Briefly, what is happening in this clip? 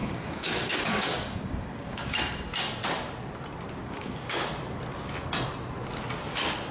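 Aluminium telescopic ladder being pulled out section by section, each section sliding up and latching with a sharp metallic clack; a dozen or so irregularly spaced clacks.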